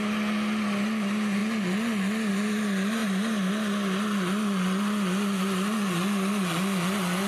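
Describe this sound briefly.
Diesel pulling truck's engine running hard under load.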